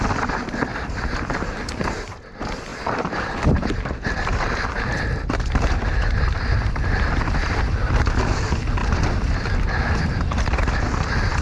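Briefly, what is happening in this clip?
Mountain bike ridden on a trail: a loud, steady rush of tyre, wind and rattling noise.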